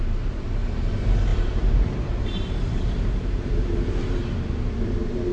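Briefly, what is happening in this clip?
Road traffic: a steady low rumble of vehicle engines and tyres.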